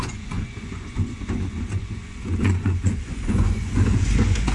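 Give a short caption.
Dennis Elite 6 refuse truck's diesel engine running while its Terberg TA-DE bin lift raises, tips and lowers two wheelie bins. Repeated loud clattering and banging bursts come from the bins and lift as they are emptied.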